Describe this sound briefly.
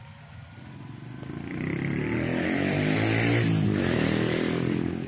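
A motor vehicle passes close by on the wet road.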